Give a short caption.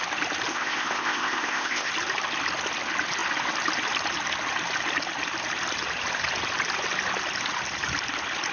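Steady trickling, splashing stream water, with no birdsong over it.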